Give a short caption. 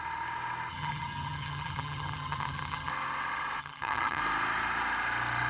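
Motorcycle engine heard from an onboard camera, with wind noise.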